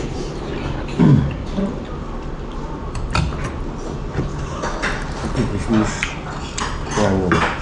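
Metal spoons and chopsticks clinking and scraping against earthenware pots and small dishes during a meal, in scattered light clicks.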